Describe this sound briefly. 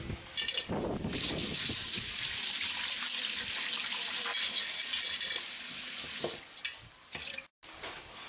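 Tap water running and splashing into a stainless steel sink as tadpoles are rinsed in a mesh strainer, with a few knocks of metal. The water runs in two stretches.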